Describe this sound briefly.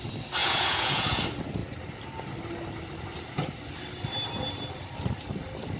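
Vintage FS electric locomotive hauling freight wagons slowly over depot track: a steady low rumble of wheels on rail.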